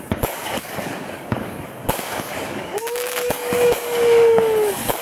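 Fireworks going off, many sharp cracks and pops in quick succession, with one steady tone held for about two seconds in the middle, falling slightly at the end.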